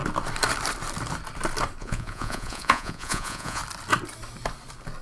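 Shiny foil baseball card packs crinkling and rustling as they are gathered and handled, with many small sharp crackles.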